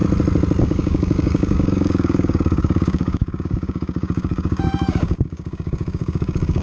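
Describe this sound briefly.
Dirt bike engine running under way as the bike is ridden along a dirt trail. The sound is steady, with two brief sudden drops in level.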